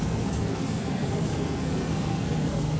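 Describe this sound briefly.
Inside a 2012 Gillig Low Floor 40-foot transit bus under way: a steady low engine drone over road noise.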